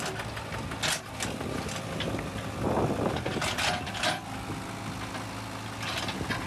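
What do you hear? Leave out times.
Piquersa mini dumper's diesel engine idling steadily close by, with sharp knocks and clunks now and then as concrete blocks are loaded into its steel skip.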